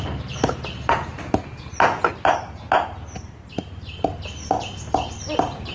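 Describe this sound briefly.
Cleaver chopping on a round wooden chopping block.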